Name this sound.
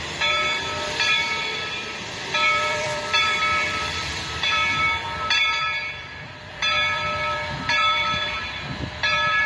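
steam whistle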